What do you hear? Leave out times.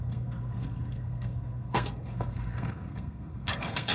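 Metal tongs clinking against charcoal briquettes and the stainless-steel Snow Peak Pack and Carry Fireplace as the coals are spread out, a scattered string of sharp clicks and clinks.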